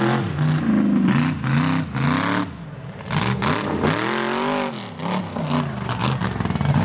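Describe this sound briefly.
Mega truck engines revved hard again and again, the pitch swooping up and down in quick runs under heavy throttle, with a few brief lulls between bursts.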